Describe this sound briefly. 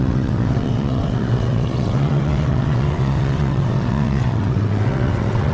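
Several motocross dirt bikes racing on a dirt track, their engines revving up and falling back in repeated waves.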